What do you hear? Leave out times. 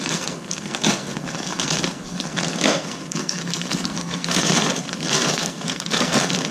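Plastic parts bag crinkling as it is handled and opened, in irregular crackly rustles.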